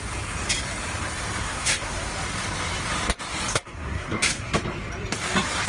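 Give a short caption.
Gas welding torch hissing steadily as its flame heats and fuses joints of a mild-steel tube frame with filler rod, with occasional light clicks. The hiss breaks off briefly a few times.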